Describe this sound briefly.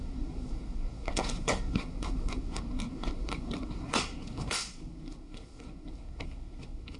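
Scattered plastic clicks and snaps as a laptop's plastic bottom panel is pressed down onto the chassis.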